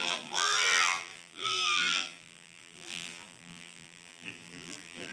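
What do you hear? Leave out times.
A pen of pigs grunting as they crowd at feed, in a steady run of short, irregular grunts.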